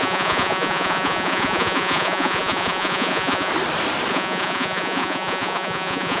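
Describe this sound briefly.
Shallow, rocky stream running over stones and small riffles: a steady rush of flowing water.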